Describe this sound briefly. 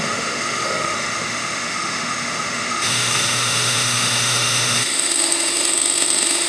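Bench drill-mill running an end mill through a steel tube: a steady machine whine with cutting noise. The tone jumps abruptly several times.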